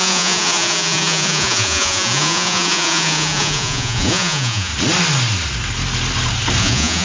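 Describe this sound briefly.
Suzuki GSX1250FA's inline-four engine revved over and over, its pitch climbing and falling back.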